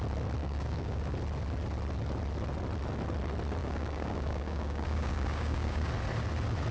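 Cessna 182 light aircraft's piston engine and propeller droning steadily, heard from inside the cabin, with a deep low hum under a rushing noise. It gets slightly louder about five seconds in.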